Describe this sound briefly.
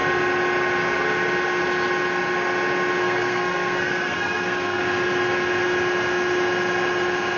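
Davi CNC plate roll running a program empty, with no plate in the rolls.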